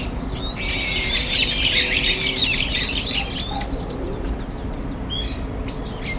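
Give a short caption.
Many small birds chirping at once.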